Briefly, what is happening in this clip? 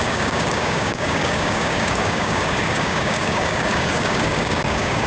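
Steady outdoor background hiss, with a few sharp clicks and snaps scattered through it.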